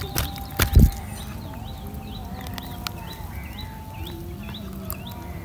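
A few sharp knocks, then a loud thump about a second in, likely from handling. After that come short, faint chirps repeating a little over twice a second, with a quiet wavering tone beneath them.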